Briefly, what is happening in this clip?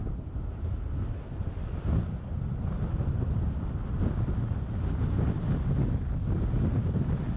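Wind buffeting the microphone of a camera on a moving car, an uneven low rumble, with the car's road noise underneath.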